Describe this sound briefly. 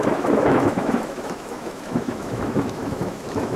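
Thunder over rain.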